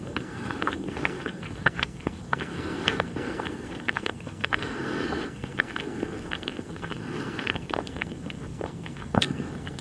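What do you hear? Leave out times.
A man biting into a veggie-burger patty from a vegan MRE and chewing it, quietly, with many small irregular clicks of the mouth.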